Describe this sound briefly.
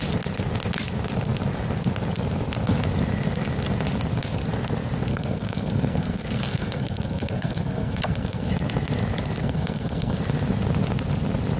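Wood campfire burning, logs crackling with irregular sharp pops over a steady low rush of flame.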